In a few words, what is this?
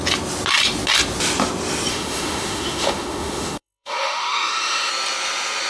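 hand mixer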